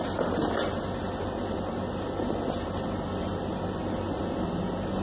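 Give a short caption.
Small serrated knife scraping and cutting at packing tape on a cardboard box.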